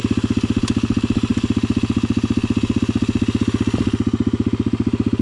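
KXD 125 pit bike's 125 cc four-stroke single-cylinder engine running at low, steady revs while the bike rolls along slowly, with an even, rapid pulse of firing strokes.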